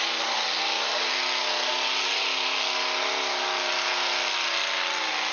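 Open-rail mini rod pulling tractor's V8 engine running at full throttle under load as it drags the weight-transfer sled, its pitch wavering slightly up and down.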